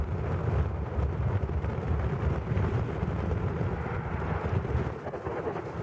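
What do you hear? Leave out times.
Bugatti Type 35 driving along, its engine running with a steady low rumble mixed with wind buffeting across the open cockpit.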